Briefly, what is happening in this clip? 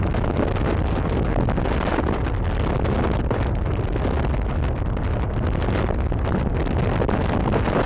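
Wind buffeting the microphone of a phone on a moving motorbike, a loud, steady rushing roar with the bike's engine and tyre noise underneath.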